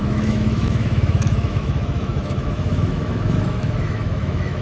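A motor vehicle engine running, a low pulsing rumble that swells about half a second in and eases off after a couple of seconds.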